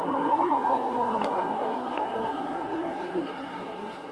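Munich R2.2 tram running along the track. Its electric traction drive whines, the tones sinking a little in pitch and growing quieter, over the rumble of wheels on rail, with a couple of sharp clicks.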